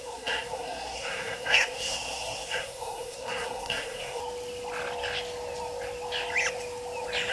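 Outdoor waterhole ambience: short chirping animal calls repeat about every half second, the loudest a little over one and a half seconds in, over a pulsing chorus and a steady low hum.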